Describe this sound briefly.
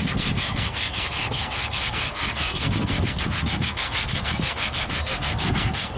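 Electric orbital sander sanding the epoxy-filled fibreglass rudder.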